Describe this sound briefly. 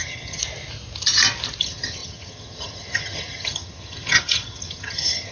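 Close-miked chewing and mouth sounds of people eating sattu puri with their hands. A few sharp clicks cut through.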